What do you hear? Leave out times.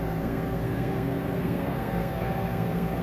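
VC630 CNC vertical machining centre standing powered up and idling: a steady machine hum with several constant tones.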